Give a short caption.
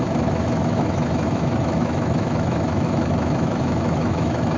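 Diesel engines of a Mahindra tractor and a JCB backhoe loader idling steadily, with no revving.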